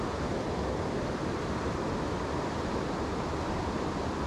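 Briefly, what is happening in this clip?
Steady rush of a river's current, an even hiss of flowing water that holds level throughout.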